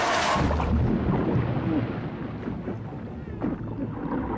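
Loud splash and churning water of a person plunging into a lake. About a second in it cuts to a quieter, muffled underwater sound.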